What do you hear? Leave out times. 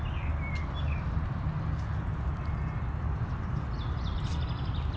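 Outdoor park ambience.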